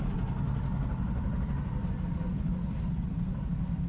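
A steady, low, engine-like drone with no breaks or changes.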